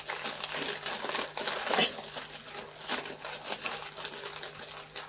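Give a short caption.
Plastic bag crinkling and rustling as green onions are pulled out of it and handled.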